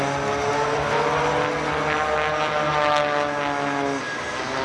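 Propeller aeroplane engine running, its pitch slowly rising and then dropping about four seconds in, where it also gets a little quieter.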